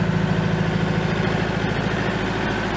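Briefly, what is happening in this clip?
The wood chipper's Perkins 4.2L diesel engine running steadily. Its speed shifts a couple of times.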